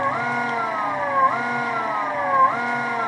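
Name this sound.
electric motor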